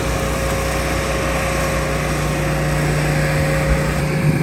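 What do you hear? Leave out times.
An engine running steadily at a constant speed, a low, even hum with a steady tone over it.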